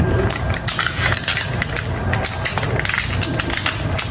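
Shrimp frying in melted butter in a skillet, with noodles cooking in a little water in a second pan: a steady sizzle full of small crackling pops.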